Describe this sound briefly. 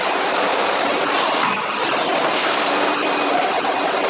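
CNC forging hammer and forge-shop machinery running with a steady loud din, with a few sharp knocks scattered through as a hot workpiece is worked at the dies.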